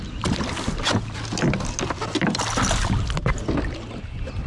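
A hooked bass splashing and thrashing at the water's surface beside a kayak, with irregular sharp splashes and knocks, the loudest about one and a half seconds in and again past three seconds.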